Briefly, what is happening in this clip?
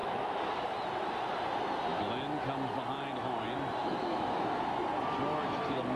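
Stadium crowd at a football game making a steady, loud roar of many voices.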